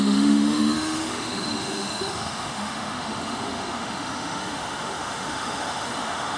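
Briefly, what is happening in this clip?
Cessna Citation M2 business jet's twin turbofan engines running at taxi power: a steady jet roar with a high, even whine as the aircraft taxis and turns on the runway.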